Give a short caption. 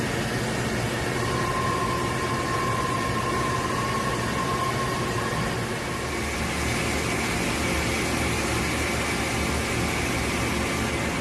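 Hyundai Wia SKT2500MTS CNC lathe running with its spindle turning a workpiece: a steady machine hum and hiss.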